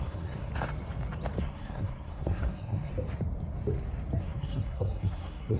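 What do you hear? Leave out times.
A steady, high-pitched insect chorus from the surrounding woods and brush, with soft, irregular low thumps underneath.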